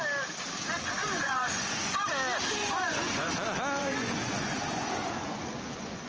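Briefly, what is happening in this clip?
Voices over steady street and motor noise, their pitch sliding up and down.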